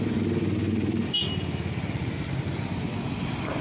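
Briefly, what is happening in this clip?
Street traffic with motorcycles running past.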